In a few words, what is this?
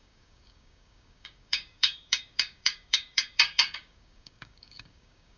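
brake rotor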